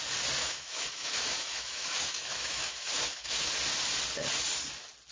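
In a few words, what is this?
packaging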